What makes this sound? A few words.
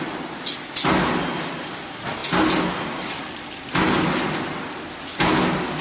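power press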